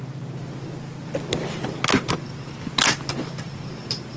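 A few sharp clicks and knocks, about a second apart, from the Savage Mark II bolt-action rimfire rifle being handled on its bench rest after the last shot.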